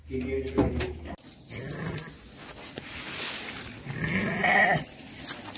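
A Garut sheep bleating once, loudly, about four and a half seconds in. A steady high-pitched hiss runs behind it from about one and a half seconds in.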